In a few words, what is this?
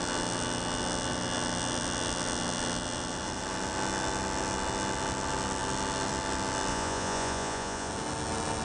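paramotor engine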